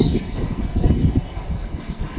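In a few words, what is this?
spanner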